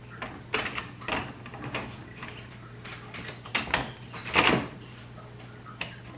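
Clicks and knocks of the plastic and metal parts of a Sharp MX-407FU1 printer fuser unit being handled and seated back together, a dozen or so separate taps with the loudest a short clattering scrape a little past the middle. A steady low hum runs underneath.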